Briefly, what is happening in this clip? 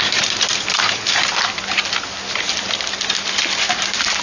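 Dogs' claws clicking and tapping irregularly on wooden deck boards as several dogs move about, over a faint steady hum.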